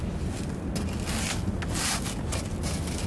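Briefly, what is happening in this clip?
Rustling of tent fabric and scattered clicks and knocks as a person climbs a telescopic ladder into a rooftop tent.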